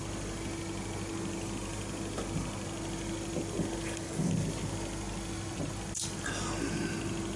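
A man quietly sips and swallows beer from a glass, faint over a steady low hum in a small room. A short, sharp noise comes about six seconds in.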